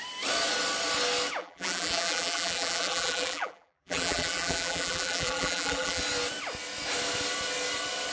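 Small finger belt sander with a 60-grit belt grinding the tops off weld beads on a steel wheel-arch patch, running with a steady hiss and whine. It dips briefly about half a second and one and a half seconds in, and stops for a moment about three and a half seconds in before running on.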